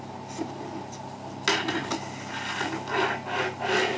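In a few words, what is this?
paper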